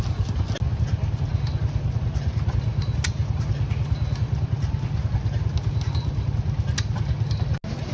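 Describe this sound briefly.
Vintage stationary engine running steadily, driving a line shaft and flat belts to old workshop machines: a low, rapidly pulsing engine sound with a few sharp clicks from the belt-driven machinery.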